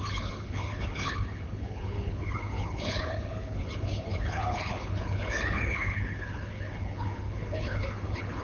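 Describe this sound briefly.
Young children playing, their high-pitched voices calling, chattering and squealing over one another, over a steady low hum.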